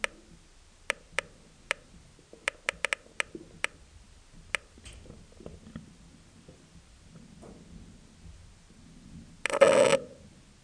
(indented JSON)
{
  "title": "Neufchâteau, Belgique - Abandoned slate quarry",
  "date": "2018-06-09 11:00:00",
  "description": "How to explain this sound ?! It's quite complicate.\nWe are in an underground slate quarry. It's a dead end tunnel.\nIn aim to extract the bad rocks, miners drill into the stone. They make a long drilling, diameter 3 cm, lenght 4 meters. At the end of the drilling, they put some explosive.\nHere, it's a drilling. As it was the end of the quarry (bankruptcy), they didn't explode the rocks. So, the long drilling remains, as this, since a century.\nInside the stone, there's a spring.\nWater is following a strange way inside the fracking.\nThis is the sound of the water inside the drilling.",
  "latitude": "49.84",
  "longitude": "5.41",
  "altitude": "414",
  "timezone": "Europe/Brussels"
}